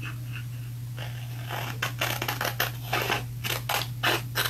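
Scissors snipping through a silkscreen stencil sheet: quiet at first, then a run of short, quick cuts starting about two seconds in.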